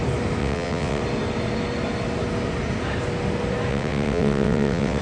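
Jet aircraft engines running with a steady rumble and an even, steady hum. A short voice is heard briefly near the end.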